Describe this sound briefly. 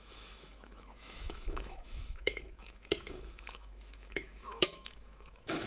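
Stainless fork scraping and clinking against a ceramic plate, gathering up the last bits of fried potato, with scattered sharp clicks.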